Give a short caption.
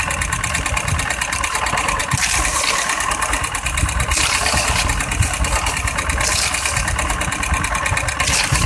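Small fishing boat's engine running steadily at idle, a fast even putter.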